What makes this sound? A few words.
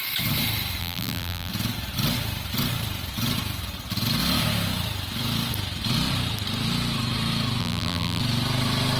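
motorcycle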